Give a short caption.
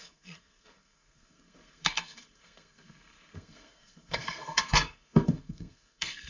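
Knife cutting through a pizza's crisp crust on a metal tray, a dense run of small crunching clicks. After a break, several separate scrapes and clatters on the metal tray as slices are lifted off.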